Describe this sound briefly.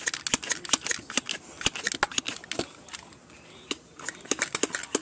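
Plastic toy blaster being handled right at the microphone: rapid, irregular clicks and rattles of plastic.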